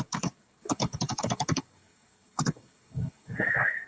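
Keystrokes on a computer keyboard: two quick runs of typing in the first two seconds, then a single tap.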